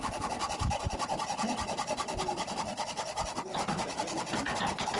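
Rapid, evenly repeated rasping strokes of a hand tool worked against the steel sliding gate's frame, several strokes a second.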